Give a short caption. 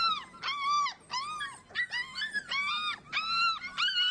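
Labrador puppies whining and yelping.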